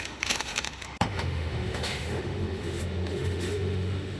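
Crinkling and clicking of plastic seaweed-snack packaging being handled for about two seconds. After a sudden cut, a steady low hum with faint light taps.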